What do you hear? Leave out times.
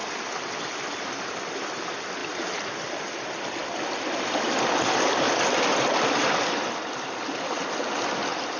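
Shallow mountain river rushing over stones and pebbles, a steady noisy rush of water heard close to the surface of a riffle.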